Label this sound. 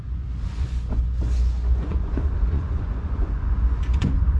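curtain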